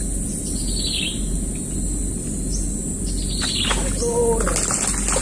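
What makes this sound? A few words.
bird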